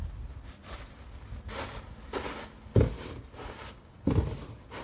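Footsteps on a plastic tarp: a few short rustling crinkles and heavy thumps, the loudest thump about three seconds in. Wind rumbles on the microphone throughout.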